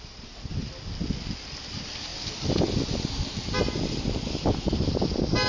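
Car horn honking in two short toots, the second about two seconds after the first, over the rumble of street traffic.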